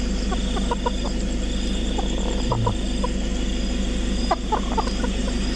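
Chickens clucking now and then inside woven bamboo carrying baskets, over a steady low hum.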